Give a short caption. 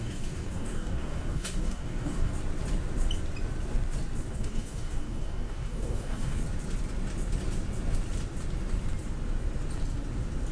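Interior of a Hino HU3K city bus under way: a steady engine and road rumble, with occasional light clicks and rattles from the body.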